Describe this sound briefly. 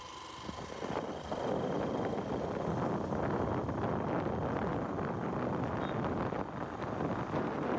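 Road vehicle driving, recorded from on board.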